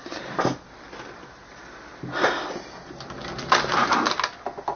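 Small craft supplies being handled and set down on a work table: a short clatter about half a second in, a rattle around two and a half seconds in, then a louder run of clicks and knocks in the last two seconds.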